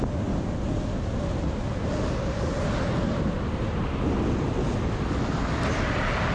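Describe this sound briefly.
Steady road and wind noise of a car being driven, a deep rumble with a faint steady hum.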